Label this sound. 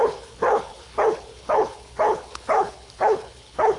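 dog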